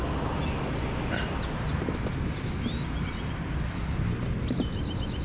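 Birds chirping in the woods below, in many short high calls, with a quick run of about six even chirps about four and a half seconds in. Under them runs a steady low wind rumble on the microphone, and a sharp click comes just before the run of chirps.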